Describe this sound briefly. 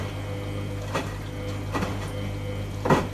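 Samsung Eco Bubble front-loading washing machine draining during a quick wash cycle: a steady low hum from the drain pump.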